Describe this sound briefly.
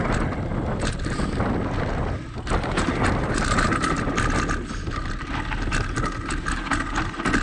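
Mountain bike riding down a dirt singletrack: tyres rolling over dirt and loose rocks, the bike rattling and clacking over bumps, with steady wind noise on the microphone.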